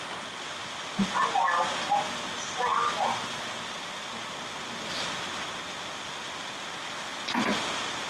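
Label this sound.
room tone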